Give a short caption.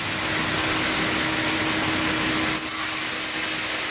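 Sawmill band saw headrig cutting a large log on its carriage: a steady rushing noise of the blade through the wood.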